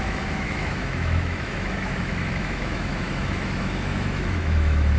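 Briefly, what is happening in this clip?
Low rumble of a running vehicle engine that swells and fades.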